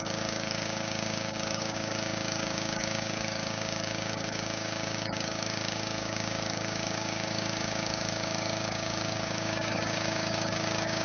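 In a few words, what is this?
lawn mower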